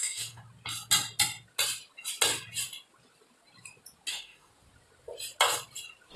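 Metal spoons and forks scraping and clinking against ceramic plates of noodles, in two clusters of quick clicks with a quieter gap between.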